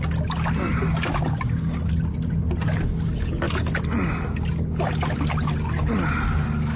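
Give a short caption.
Honda 225 V6 four-stroke outboard idling with a steady low hum, while water sloshes and trickles at the stern. Scattered small clicks and knocks come through as line and fish are handled beside the motor.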